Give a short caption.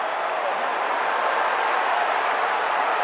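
Football stadium crowd noise.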